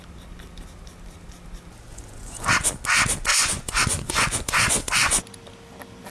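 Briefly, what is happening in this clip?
Scratchy rubbing strokes from hand work on a wristwatch movement.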